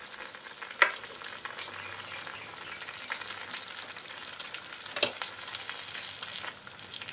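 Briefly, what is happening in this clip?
Tiny clay pot of chicken noodle soup sizzling and simmering on a miniature stove while a small spoon stirs it, with scattered light taps of the spoon against the pot.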